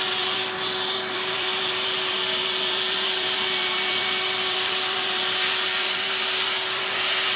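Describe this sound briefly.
Shop vacuum running steadily with a constant hum, its hose sucking up wood shavings and dust from a wood lathe's bed. The sound briefly gets louder a few times as the nozzle picks up material.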